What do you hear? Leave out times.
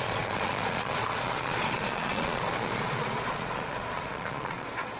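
Mack LE front-loader garbage truck working a Curotto-Can automated arm: the diesel engine revs under hydraulic load with a whining pump while carts are lifted and dumped.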